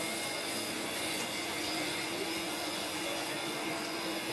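Steady mechanical whir of a running motor, with a constant low hum through it and no change in level.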